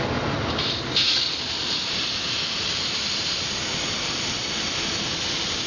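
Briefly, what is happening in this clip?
Combination sewer cleaner's high-pressure water pump and engine running steadily, pumping water at about 85 gallons a minute and 2,000 PSI to a KEG torpedo nozzle.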